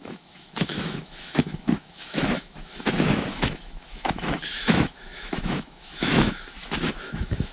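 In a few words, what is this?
footsteps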